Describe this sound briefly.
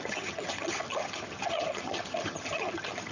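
Standard schnauzer puppies suckling at bottles, giving faint, irregular squeaks and whimpers among soft wet suckling and licking noises.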